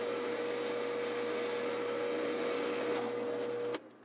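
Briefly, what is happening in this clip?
Drill press running and boring a hole through plywood.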